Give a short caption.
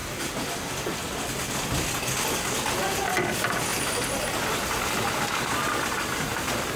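Steady hiss from a large, heavily steaming stockpot of braised pig's feet.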